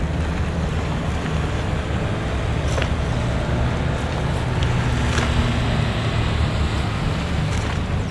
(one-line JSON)
{"title": "Molo, Punto Franco Vecchio, Trieste - gear squeeking, ship drone", "date": "2013-09-07 20:05:00", "description": "ambience at Molo 4, Punto Franco Vecchio. light waves, a squeeking ship at the landing stage, drone of a boat leaving the harbour.\n(SD702, AT BP4025)", "latitude": "45.65", "longitude": "13.77", "altitude": "29", "timezone": "Europe/Rome"}